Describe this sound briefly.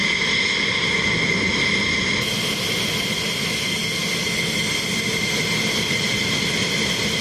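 F-15 fighter jets' turbofan engines idling on the ground: a steady high whine over a loud rushing roar. The tone shifts abruptly a few times as different jets are heard.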